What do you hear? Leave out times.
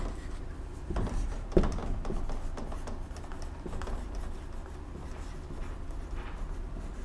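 A dry-erase marker writing on a whiteboard: faint scratching strokes of the felt tip.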